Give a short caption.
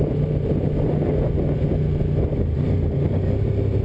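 Ducati 900SS FE's air-cooled V-twin engine running steadily at cruising revs on the move.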